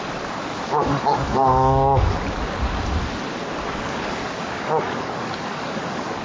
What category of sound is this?
Soundscapes > Nature